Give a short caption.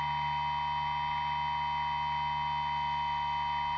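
Electric motors and propellers of the RC aircraft carrying the camera, a steady high whine with a low hum that swells slightly now and then as the throttle changes.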